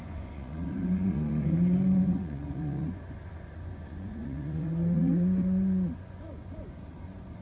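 Several cattle mooing: long, overlapping calls at different pitches in three bouts, about half a second in, around four and a half seconds in, and shortly before the end. A steady low rumble runs underneath.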